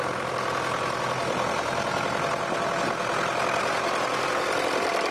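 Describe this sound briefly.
Several vintage tractor engines, among them a blue Fordson and a grey Ferguson, chugging as the tractors climb out of a ford and drive past one after another.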